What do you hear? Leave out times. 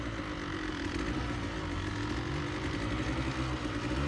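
Japanese enduro motorcycle's engine revving up and down over and over as it is ridden along a rough forest trail, steadier in a few stretches, with chassis clatter underneath.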